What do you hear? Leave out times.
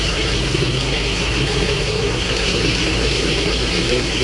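Kart engine heard from on board, running loud and steady as the kart pulls out of the pit lane and accelerates onto the track.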